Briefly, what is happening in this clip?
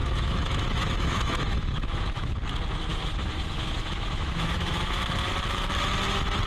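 Heavy wind buffeting on the microphone over a 1984 Royale S2 Sports 2000 racer's Ford 2.0-litre four-cylinder engine, driven hard on track. The engine note climbs again and again as it pulls through the gears.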